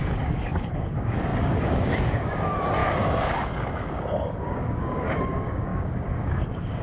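Loud wind rushing over a hand-held camera's microphone in flight under a tandem paraglider. A faint wavering voice rises over it in the middle.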